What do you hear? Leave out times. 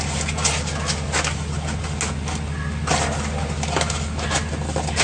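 Cardboard being handled and worked, with scattered light crackles, taps and rustles, over a steady low hum.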